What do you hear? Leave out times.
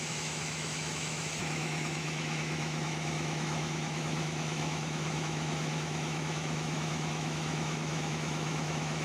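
Sawmill machine running steadily, a constant hum with a hiss over it.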